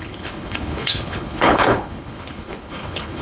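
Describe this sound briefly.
A person eating raw fish and squid sashimi: close chewing, with chopsticks and dishes clicking on the table many times.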